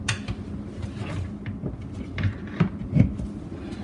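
A few scattered light clicks and knocks from handling a glass bowl and kitchen things on the counter, over a faint steady low hum.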